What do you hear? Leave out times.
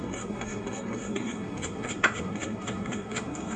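Small handling sounds of a Distress Ink applicator being dabbed on the ink pad and rubbed onto a craft box: a scatter of faint, irregular clicks and taps over a faint steady hum.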